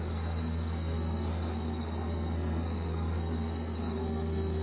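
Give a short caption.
Soundtrack drone over the credits: a steady low hum with a hiss over it and a few held tones.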